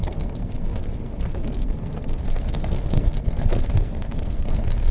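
Mountain bike riding fast on dirt singletrack: a steady low rumble from the tyres and wind on the microphone, with a constant patter of small clicks and rattles from the bike.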